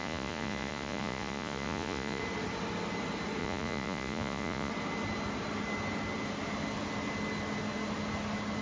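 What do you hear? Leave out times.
Case IH 8230 Axial-Flow combine harvester running while harvesting rice. Its engine and threshing machinery make a loud, steady noise with a constant high whine on top.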